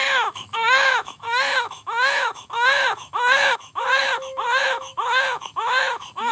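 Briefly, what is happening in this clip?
Newborn baby crying just after birth.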